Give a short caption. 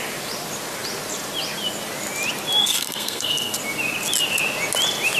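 Forest songbirds singing in repeated bouts of quick, twittering notes over a steady outdoor background hiss.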